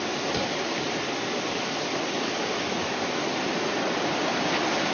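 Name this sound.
river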